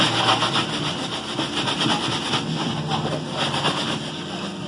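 Bristle shoe brush scrubbing back and forth over a leather military boot, brushing off the black ink just applied to it. The rapid, irregular scratchy strokes grow fainter toward the end.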